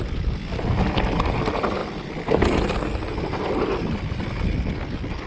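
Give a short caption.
Wind buffeting the microphone of a camera on a mountain bike as it rides down a rough dirt track, with a steady tyre rumble and frequent rattling clicks and knocks from the bike over ruts and stones.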